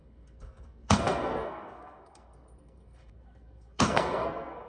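Two handgun shots about three seconds apart, each a sharp crack followed by a long echo that dies away over about a second in the indoor shooting range.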